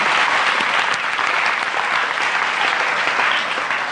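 A large audience applauding steadily, a dense even clapping.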